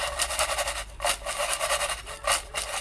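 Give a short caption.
Cut potato sticks being tossed and rubbed together in a bowl while they are mixed with salt.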